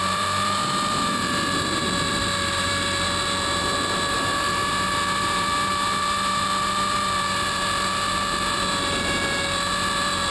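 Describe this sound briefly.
Trex 450-clone RC helicopter in flight, heard from a camera mounted on its airframe: a steady, high motor and gear whine over the rush of the rotor, its pitch dipping slightly now and then as the helicopter manoeuvres.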